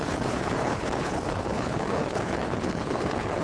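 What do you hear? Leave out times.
Wind rushing over the microphone held out of the window of a moving train, over the running noise of the train and its Sulzer diesel locomotive.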